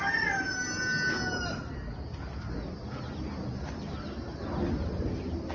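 A rooster crowing once, a drawn-out call of about two seconds that drops in pitch at the end.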